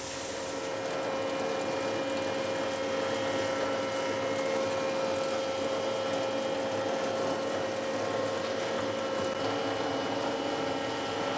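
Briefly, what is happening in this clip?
A dowel mill running, its feed rollers and spinning cutter heads shaving raw round poles into dowels: a loud, continuous machine noise with scattered clicks and knocks.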